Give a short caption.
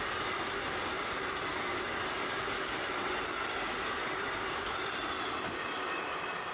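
A long freight train of tank wagons, hauled by an electric locomotive, passes close by. The wheels rumble and clack on the rails, with wavering high-pitched tones over the noise.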